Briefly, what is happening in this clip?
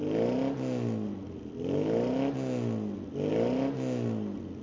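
Exhaust of a 1992 Rover Mini 1000 with its stock four-cylinder A-series engine, long centre branch manifold, 45 mm pipe, no catalyst and a large-bore single-box muffler. It idles.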